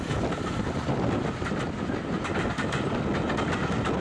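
Passenger coaches of a steam-hauled train rolling past on jointed track, a steady rumble of wheels on rail with rapid sharp clicks as the wheels cross the rail joints, more of them in the second half.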